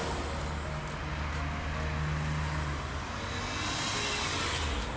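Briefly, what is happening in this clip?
Road traffic: a steady low rumble of vehicles, with several passing by one after another, each swelling and fading.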